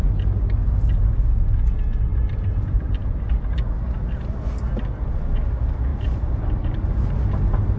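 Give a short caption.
Steady low rumble of a car driving in city traffic.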